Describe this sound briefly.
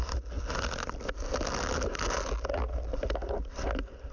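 Muffled underwater noise picked up by a diver's camera: a constant low rumble of moving water, with bubbling and many short knocks and scrapes.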